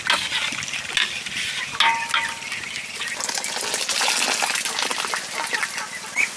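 Metal ladle knocking against a steel wok of boiling water, three sharp clanks, then water splashing and pouring off the ladle as a softshell turtle is scooped out. A few short rising chirps near the end.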